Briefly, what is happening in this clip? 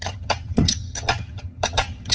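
Metal parts and hand tools clicking and clinking inside an opened ATV gearbox case as it is taken apart by hand.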